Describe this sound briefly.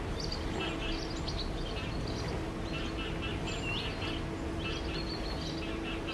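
Small birds chirping: many short, high chirps in quick clusters throughout, over a steady low hum and a low background rumble.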